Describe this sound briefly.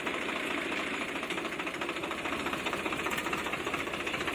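Swaraj 855 FE tractor's three-cylinder diesel engine running steadily close by as the tractor moves with a loaded gravel trailer.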